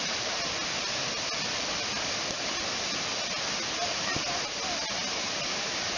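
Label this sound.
waterfall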